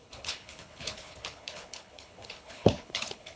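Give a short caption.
A black Labrador and a springer spaniel playing rough on a hardwood floor: claws clicking and scrabbling on the boards and paws scuffling in quick irregular taps.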